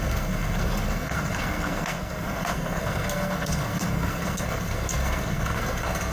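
A metal ladle clinking a few times against an aluminium wok of steaming fish-and-vinegar stew, over a steady low rumble from the stove.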